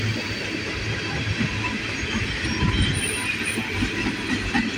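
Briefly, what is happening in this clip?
Freight train of tank cars rolling past overhead on an elevated track: a steady rumble of steel wheels on rail, with scattered clicks from the wheels.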